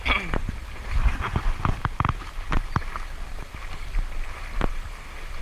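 Small boat moving on a river: faint water sounds with scattered sharp knocks, about nine in all, one with a short ring about two seconds in.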